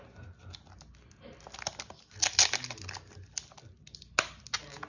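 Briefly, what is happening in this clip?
Thin clear plastic deli cup being handled and its taped snap-on lid worked off.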